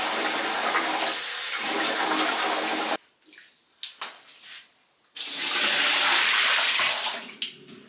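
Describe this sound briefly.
Water being poured out of a plastic basin and splashing, in two long runs.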